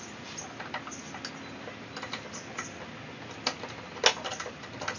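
Irregular small clicks and taps of hard plastic and metal parts (caps, clips and connectors) being handled and pressed into place in a car's engine bay, with a sharper click about four seconds in.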